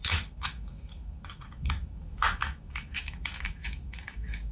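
A run of short clicks and scrapes as a small tool works at the metal pins of a GU10 LED lamp, with a sharp click about a third of a second in and another about two and a half seconds in, then a quicker patter of small clicks.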